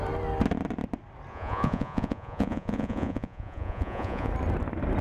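Aerial fireworks bursting: a quick run of sharp bangs and crackles starting about half a second in and dying away after about three seconds, leaving steady background noise.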